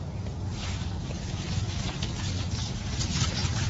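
Footsteps through grass with light, irregular rustling of the blades, over a low steady rumble.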